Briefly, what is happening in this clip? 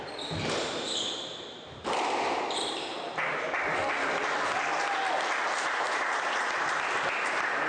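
Squash ball strikes and wall hits echoing around a squash court, with shoes squeaking on the hardwood floor.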